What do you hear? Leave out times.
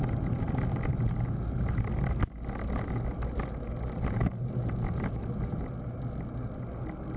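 Mountain bike riding over a rough, wet road, heard from a handlebar-mounted camera: steady wind buffeting on the microphone mixed with tyre and frame rumble, heaviest in the low end, cutting out briefly a couple of times.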